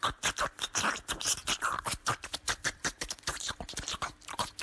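A cat licking and smacking food off a spoon close to the microphone: a rapid run of wet clicks and smacks, several a second.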